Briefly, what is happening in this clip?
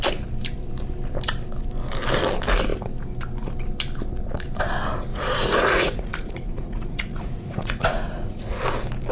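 Biting into and chewing a whole peeled pineapple with no hands, close to the microphone: crunching bites and chewing of the fibrous flesh, coming at irregular intervals.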